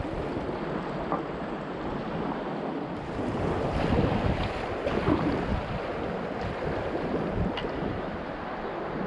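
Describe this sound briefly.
Fast river water rushing and splashing around a whitewater kayak as it paddles through a rapid.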